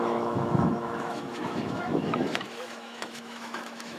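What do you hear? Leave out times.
Scattered distant shouts and calls from soccer players and spectators over a steady hum.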